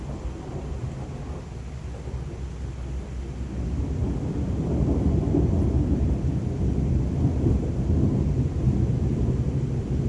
Sound effects > Natural elements and explosions
THUN-Samsung Galaxy Smartphone, MCU Lightning, Ripple, Distant, Thunder, Rumble Nicholas Judy TDC
Distant lightning ripples with thunder rumbles.